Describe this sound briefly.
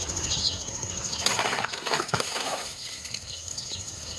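Outdoor ambience: an insect trilling steadily at a high pitch, birds chirping, and a low steady rumble.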